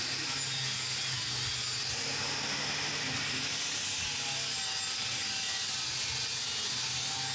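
Angle grinder with an abrasive disc grinding a steel motorcycle frame tube: a steady, unbroken rasping hiss over the motor's hum.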